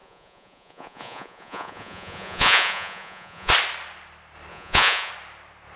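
GSG 522 .22 rimfire semi-automatic rifle fired four single shots, a little over a second apart, each a sharp crack trailing off in a short echo.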